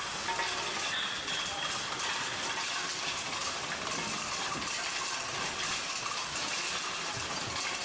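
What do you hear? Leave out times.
Jar filling and capping line running: a steady mechanical clatter full of small metallic clinks as metal jar lids rattle down the cap feeder chute.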